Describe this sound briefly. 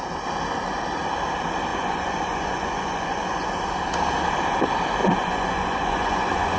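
Steady static hiss from a National portable radio's speaker as its tuning knob is turned between stations, growing slightly louder.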